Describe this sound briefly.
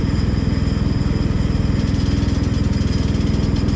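Woodland Mills portable bandsaw mill running steadily with its gas engine and band blade.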